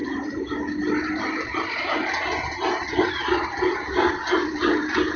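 A model train running on the layout: a low rumble and rattle of wheels on track.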